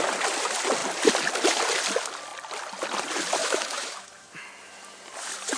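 Water splashing and sloshing, irregular and loud for about four seconds and again briefly near the end, as a hooked sea trout thrashes at the surface against a bent spinning rod.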